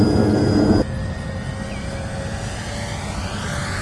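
Twin electric motors and propellers of a Dynam B-26 Marauder 1500mm RC warbird humming steadily in flight. The sound drops abruptly about a second in, then slowly grows louder.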